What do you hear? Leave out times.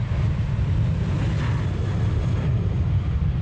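Boeing 737-800's CFM56-7B jet engines at takeoff thrust during the takeoff roll and lift-off, heard close. A high fan whine comes first.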